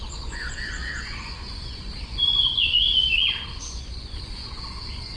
Zhonggua Rd., 桃米里 - Birds singing
Bird sounds
Binaural recordings
Sony PCM D100+ Soundman OKM II
Nantou County, Taiwan, May 2016